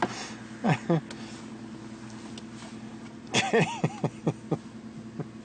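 Short voice sounds without words, twice: a brief one about a second in and a longer, gliding one just past the middle. They come over a steady low hum in a car cabin, with a few light clicks.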